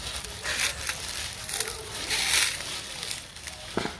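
Dry fallen leaves crunching and crackling under a crawling toddler, in uneven bursts, the loudest about a second in and again around two and a half seconds.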